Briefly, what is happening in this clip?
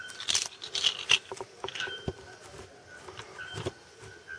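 Bare-throated bellbird (araponga) calling.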